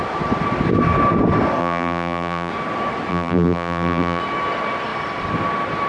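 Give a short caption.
Airbus A350-941 jetliner's Rolls-Royce Trent XWB engines running at low power as it rolls along the runway after landing, a steady whine. A few low gusty rumbles come and go over it.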